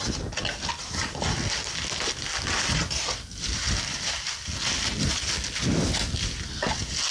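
Bubble wrap and a cardboard box being handled: the box is opened, and plastic bubble wrap crinkles and rustles in irregular crackles as a wrapped candle is pulled out and unwrapped.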